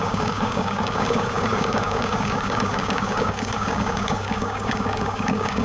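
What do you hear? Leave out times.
Electric meat grinder running steadily while its auger crushes bars of soap and forces them through the cutting plate, a constant motor hum with dense crackling and clicking from the soap breaking up.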